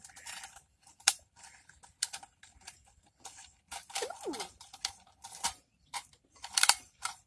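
A cut plastic bottle piece being pressed and twisted into the neck of a clay pot: irregular clicks, crackles and scrapes of plastic against the clay rim, with a short squeak about four seconds in.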